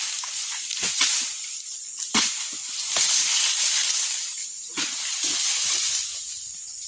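Footsteps crunching and rustling through dry cut oil-palm fronds and undergrowth, with a sharp crack of a stepped-on frond every second or so.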